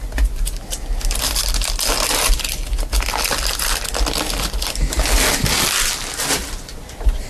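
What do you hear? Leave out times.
Foil trading-card pack wrappers crinkling and tearing as packs are opened by hand, with cards handled between.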